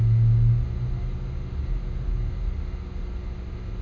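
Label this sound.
car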